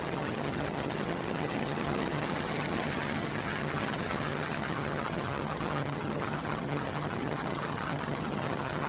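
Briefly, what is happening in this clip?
BMW R nineT's air/oil-cooled boxer twin running at road speed under a steady rush of riding wind on the microphone, the engine note shifting in pitch now and then through the bends.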